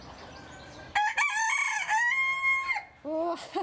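Rooster crowing once: a cock-a-doodle-doo of about two seconds, starting about a second in and ending on a long held note. A few short, lower clucks follow near the end.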